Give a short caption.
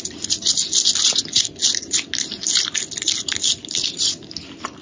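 A dog toothbrush's bristles scrubbing a Cavalier King Charles spaniel's teeth in quick, scratchy back-and-forth strokes.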